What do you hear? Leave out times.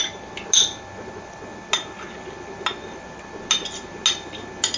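A metal spoon clinking and scraping against a ceramic plate in irregular sharp taps as marinated chicken is scraped off it into a frying pan.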